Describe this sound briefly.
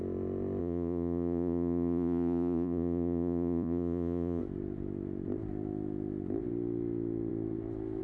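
KTM 390 Duke's single-cylinder engine, loud through an SC-Project exhaust with its dB killer removed, pulling hard with the revs rising and falling. Its pitch climbs and is cut off sharply several times in quick succession, typical of quickshifter upshifts, before dropping back and rising again.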